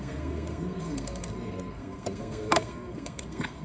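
A few scattered taps on a computer keyboard's keys, with one sharper click about three-quarters of the way through, over a low steady hum.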